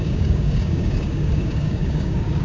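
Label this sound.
pickup truck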